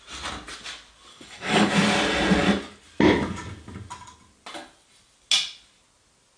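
A heavy square wooden block being handled: a rough wooden scrape lasting about a second, then a single loud thump as it is set down on the floor about three seconds in. A few small ticks follow, the last a light metal click as a steel try square is laid against the block.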